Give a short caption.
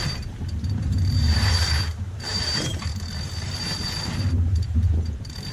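Sailboat winch being worked during a sail change, ratcheting and giving a high thin whir in several spells as a line is hauled. Heavy wind noise on the microphone underneath.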